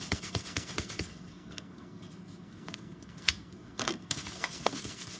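A lidded plastic Tupperware container of breadcrumbs with an egg-dipped pork chop inside being shaken, a fast rattling for about two seconds. This is followed by a few separate clicks and a knock of plastic and a fork as the container is handled.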